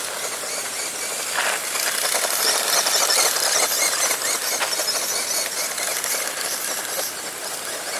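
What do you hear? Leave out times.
Tamiya Grasshopper RC buggy driving on gravel: the whine of its electric motor and gears, with the tyres on the grit, growing louder and fading several times as it passes.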